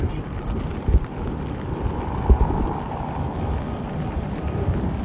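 Wind rumbling on the microphone, with a couple of brief thumps.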